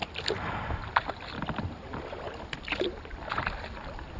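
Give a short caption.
Kayak paddle strokes in calm water.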